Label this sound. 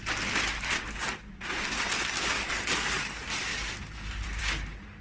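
compost bag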